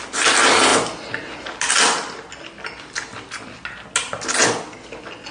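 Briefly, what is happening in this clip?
Close-up eating sounds.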